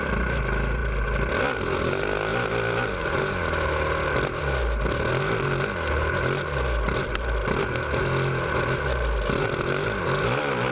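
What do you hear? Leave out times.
2017 Honda CRF450R's single-cylinder four-stroke engine, heard from on the bike while riding a motocross track. The revs climb and drop over and over through throttle changes and gear shifts.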